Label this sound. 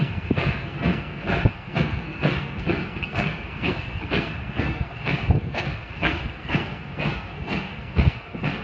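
train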